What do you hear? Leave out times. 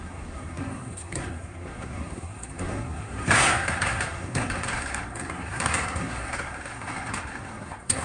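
Folding steel lift gate of corrugated sheet on a profile-tube frame being raised by cables over pulleys: a steady metallic rattle and scrape of the panels and cable drum.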